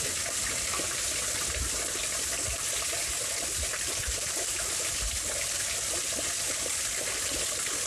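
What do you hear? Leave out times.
Small waterfall pouring in a steady rushing splash, heard from right under the falling water, with occasional low thumps.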